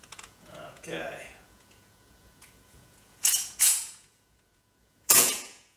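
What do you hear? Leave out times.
WE Tech Beretta M92 gas blowback gel blaster pistol firing nine shots into a chronograph.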